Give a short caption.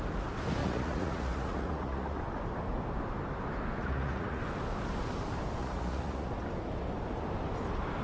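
Wind and rough sea heard from a ship.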